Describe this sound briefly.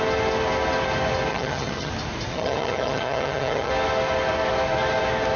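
Nathan K5LA five-chime air horn on a CSX AC44CW locomotive sounding two long blasts.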